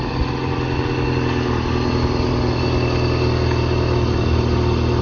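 Vauxhall Astra H engine settling into a steady idle just after the car comes to a stop. The car has a blown exhaust.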